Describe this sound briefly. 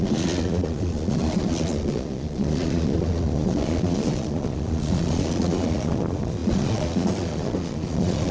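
Autorack freight cars rolling past close by: a steady, loud rumble of steel wheels on rail with a regular clickety-clack as the wheel sets pass.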